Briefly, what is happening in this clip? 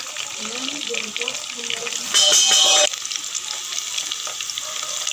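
Marinated chicken pieces deep-frying in hot oil: a steady, dense crackling sizzle.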